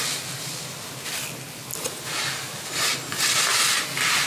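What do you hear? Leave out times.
Bedsheets and duvet rustling in soft swishes as legs in high-heeled sandals shift across the bed.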